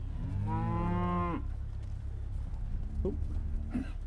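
Beef cattle mooing: one long moo starting about half a second in and lasting about a second. Two short, fainter sounds follow near the end.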